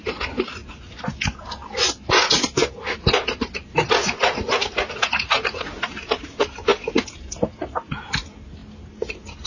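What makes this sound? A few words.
chewing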